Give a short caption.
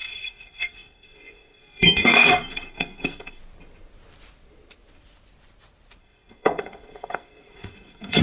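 Metal parts of a dismantled electric water pump clinking and knocking as they are handled and set down on a workbench: a few separate knocks with silent gaps.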